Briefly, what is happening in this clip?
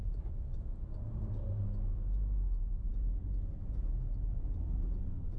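Volkswagen Caddy TDI van's turbodiesel engine and road rumble heard from inside the cab as it pulls away and accelerates through the gears. The engine note rises and drops several times with the gear changes.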